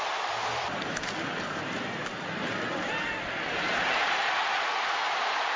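Large stadium crowd noise heard through a TV broadcast, a steady din of many voices, with a few faint clicks about a second in.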